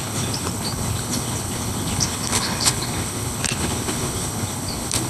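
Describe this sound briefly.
Small birds chirping and calling over a faint steady outdoor rumble.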